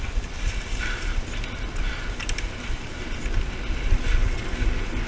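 Mountain bike rolling fast down a dirt singletrack strewn with dry leaves: tyre and trail noise under wind buffeting the microphone, with a few sharp clicks and rattles from the bike.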